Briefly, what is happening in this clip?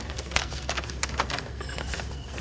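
Paper envelope being opened and its report card sheets pulled out: a run of quick, scattered paper rustles and crinkles.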